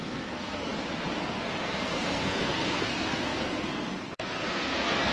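Surf breaking on a shingle beach, a steady rushing wash, with wind buffeting the microphone. The sound cuts out for an instant about four seconds in and comes back a little louder.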